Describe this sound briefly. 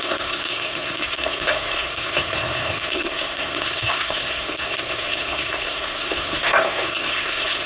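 Small bluefish and horse mackerel frying in hot oil in a pan: a steady sizzle with spitting crackles.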